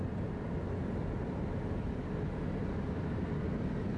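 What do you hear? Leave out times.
Taxi driving on a highway, heard from inside the cabin: a steady low rumble of road and engine noise.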